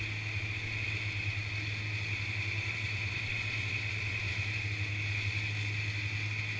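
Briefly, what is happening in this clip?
Snowmobile engine running at a steady cruise, a 1986 Polaris Indy Trail 488 fan-cooled two-stroke twin, with a constant low drone and a steady higher whine and no change in speed.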